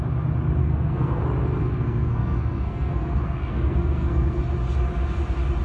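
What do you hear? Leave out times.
Several BNSF diesel-electric freight locomotives passing close by, their engines making a steady, loud low rumble with a steady hum over it.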